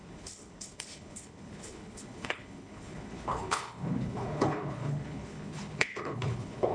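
Knuckles cracking as fingers are pulled and bent during a hand massage: a quick, irregular series of sharp pops.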